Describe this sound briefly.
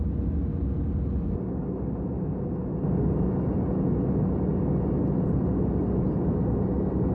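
Steady in-flight cabin noise of an Airbus A320-214: an even drone from the engines and airflow with a low hum underneath.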